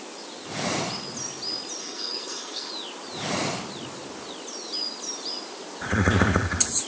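Forest ambience: small birds chirping in short, falling calls over a soft background, with faint breathy swells every few seconds. About five and a half seconds in comes a short, louder low-pitched sound, followed by a quick run of sharp clicks.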